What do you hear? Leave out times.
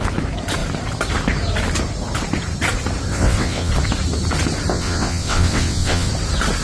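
Footsteps walking along a paved concrete path, a steady run of light steps.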